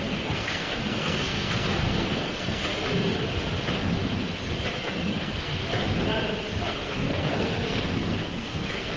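Victorian steam pumping engine running steadily: a continuous mechanical clatter of its moving gear.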